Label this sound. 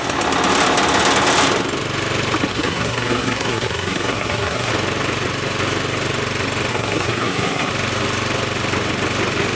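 cement mixer engine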